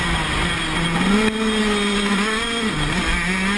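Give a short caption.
Tony Kart KZ125 shifter kart's single-cylinder 125cc two-stroke engine running at racing revs, heard from the driver's seat. The pitch mostly holds high, falling sharply and climbing back a few times as the kart slows for corners and accelerates out.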